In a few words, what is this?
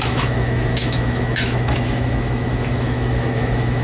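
grill basket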